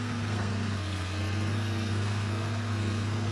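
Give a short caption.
Diesel engine of a log truck with a mounted knuckleboom loader running steadily, its pitch shifting a little now and then as the loader works, with several sharp knocks of logs being handled by the grapple.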